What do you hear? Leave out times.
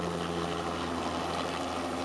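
Light two-bladed turbine helicopter lifting off a helipad and hovering away: loud, steady engine and rotor noise with a thin high whine.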